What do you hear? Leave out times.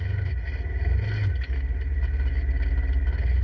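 Polaris RZR 1000 side-by-side's parallel-twin engine running at low, varying speed while crawling over rocks, heard from inside the open cab.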